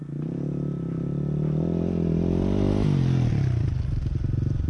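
GR7 250 cc dirt bike engine running under throttle as the bike rides up and passes close by, growing louder to a peak about three seconds in, where its pitch drops. The sound stops suddenly near the end.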